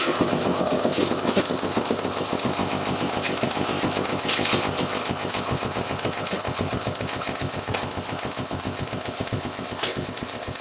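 An engine running at a steady idle with an even, rapid pulse, powering the chain pull that turns a pipe wrench to unscrew a stuck piston rod. A sharp metallic clank rings out at the start, and a few fainter clicks come later.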